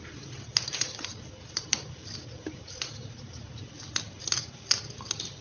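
Irregular light clicks and scratches of hand work as thin transformer wire is wound by hand onto a PVC-pipe bobbin, rewinding the burnt coil of a ding-dong doorbell.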